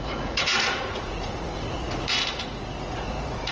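Nylon zip ties being pulled tight around metal electrical conduit: two short ratcheting zips about a second and a half apart, then a small click near the end.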